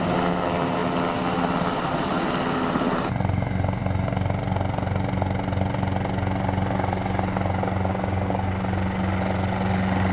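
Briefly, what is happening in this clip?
Helicopters flying low overhead, their rotors beating steadily over turbine engine noise.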